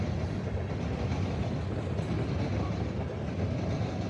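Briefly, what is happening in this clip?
Norfolk Southern covered hopper cars of a freight train rolling past: a steady rumble of steel wheels on rail, with a repeating clickety-clack as the wheels pass over the rail joints.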